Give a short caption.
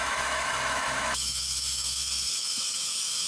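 ReFa hair dryer blowing steadily.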